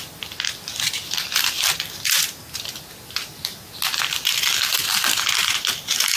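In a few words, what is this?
plastic bag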